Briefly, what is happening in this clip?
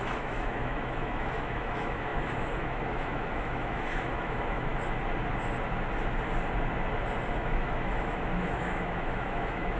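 Steady low hum and hiss of background noise, with intermittent faint scratching of a graphite pencil drawing lines on sketch paper.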